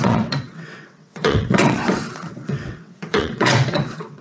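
Hand pop-rivet gun squeezed in repeated strokes, a sharp clack of the handles and jaws about once a second, as a long, thick rivet is pulled through to fix a headlamp bowl. Each stroke takes a lot of effort.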